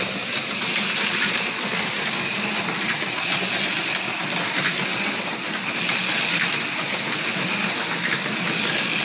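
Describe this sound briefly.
Four HO-scale slot cars running laps of an oval track at about half throttle: a steady high whine of their small electric motors and gears, with a constant fine rattle of the cars running in the track slots.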